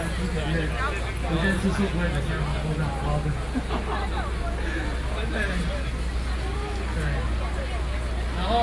Walking through the site in protest, People and students occupied the Legislature
Binaural recordings
Taipei City, Taiwan, 20 March 2014, 22:44